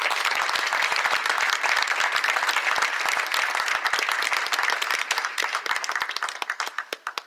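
Audience applauding: a dense, steady patter of many hands clapping that thins out to a few last claps near the end and stops.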